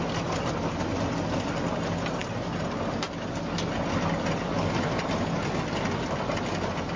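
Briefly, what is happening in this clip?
A heavy machine engine running steadily with a low, even hum and a few sharp clicks and knocks over it.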